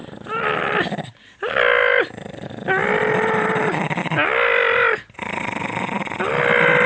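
A small long-haired dog growling in play: a string of five or six short pitched growls with brief pauses between them.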